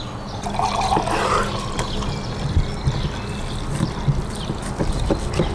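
Red wine poured from a clay jug into a drinking glass, with scattered knocks of a knife slicing meat on a wooden cutting board; the sharpest knock comes near the end.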